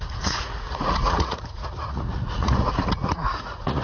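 Wind rumbling on the microphone, starting abruptly, with a run of sharp cracks from an airsoft game. The loudest cracks come about a second in and again between two and a half and three and a half seconds in.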